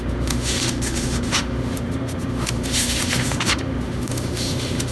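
Paper notebook being handled and its pages turned: rustling with a few sharp clicks, over a steady low hum.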